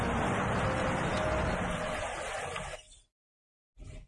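A steady background noise with a low rumble and a few faint tones, fading out about three seconds in and cutting to silence.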